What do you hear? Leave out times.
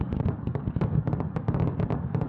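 Fireworks finale.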